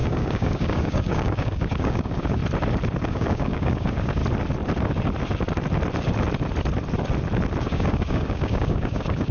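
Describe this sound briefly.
Wind buffeting the microphone of a camera on an e-bike moving at speed, a loud steady low rumble.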